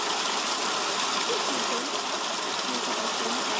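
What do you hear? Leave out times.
A small spring-fed cascade of water spilling over rocks into a pool: steady splashing and rushing water.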